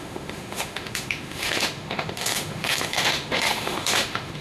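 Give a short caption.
Thin clear plastic protective film crinkling as it is peeled off a smartphone's screen.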